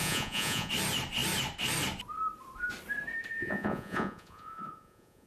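Quick rhythmic rasping strokes on wood, about four a second, stop after a couple of seconds. A person then whistles a short tune of held notes.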